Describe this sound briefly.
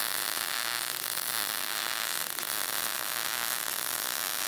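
Wire-feed (MIG) welding arc crackling and hissing steadily as a bead is run along a steel plate.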